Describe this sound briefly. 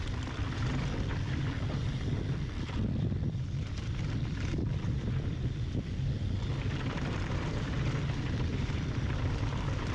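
A steady low rumble of wind on the camera microphone mixed with mountain bike tyres rolling at speed over a dry dirt trail.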